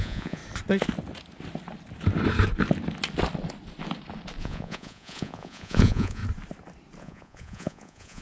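Footsteps of a person in boots walking over dry pine needles and leaves on dirt, each step a short crunch at an uneven walking pace.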